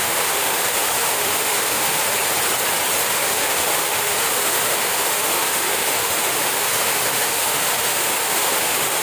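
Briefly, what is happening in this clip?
Steady rain falling on a grassy garden and potted plants, an even, unbroken hiss with no single drops standing out.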